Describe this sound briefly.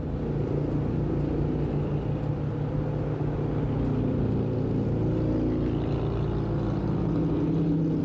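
Steady engine drone and road noise inside the cab of a large diesel vehicle at highway speed.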